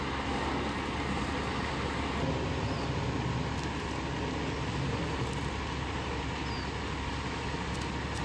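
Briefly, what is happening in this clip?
Diesel garbage truck engine running steadily with a low drone, swelling a little at times.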